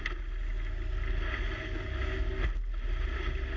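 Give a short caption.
A boat's motor running steadily under way, with heavy wind rumble on the microphone.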